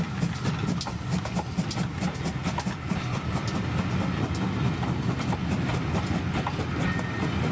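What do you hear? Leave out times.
A rake of passenger coaches rolling past close by, their steel wheels clattering over the rail joints over a steady rumble.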